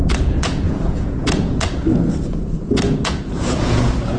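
DSLR camera shutter firing three times, each shot a double click about a third of a second apart.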